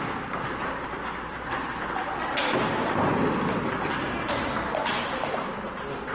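Table tennis balls clicking off paddles and bouncing on tables, irregular sharp knocks from several tables at once, with a louder cluster about two and a half seconds in.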